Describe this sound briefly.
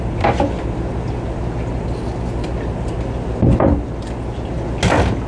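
Short clattering handling noises of a duct tape roll and scissors on a laminate kitchen countertop.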